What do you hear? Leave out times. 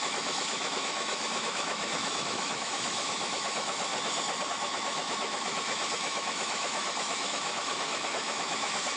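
Bell 206L LongRanger helicopter running on the ground with its rotor turning: a steady turbine whine over the continuous rush and beat of the blades, unchanging throughout.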